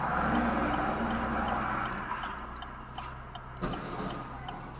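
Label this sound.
turn signal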